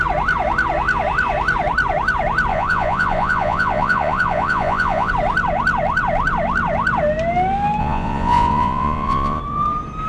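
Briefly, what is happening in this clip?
Emergency-vehicle siren cycling through its tones: a falling wail.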